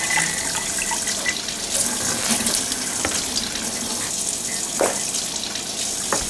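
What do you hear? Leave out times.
Kitchen tap running water into a sink, a steady splashing hiss, with a few sharp knocks from items in the sink.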